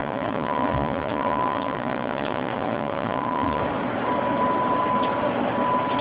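Steady background hiss with a thin high-pitched whine that switches on and off every second or so, and a few faint clicks.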